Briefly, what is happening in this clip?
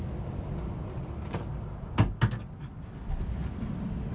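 Wind buffeting the microphone in a steady low rumble.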